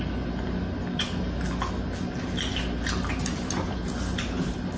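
Close-miked chewing and wet mouth sounds of someone eating spaghetti squash with meat sauce, with scattered small clicks and crackles. A fork scrapes in the squash shell near the end, over a steady low hum.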